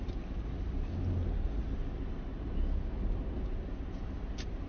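Van moving slowly, heard from inside the cab: a steady low engine and road rumble, with one sharp click about four and a half seconds in.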